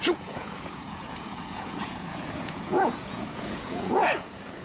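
Dogs barking in a standoff with a rival pack of street dogs: three separate barks, one just after the start, one about three seconds in, and a louder, longer one about a second later.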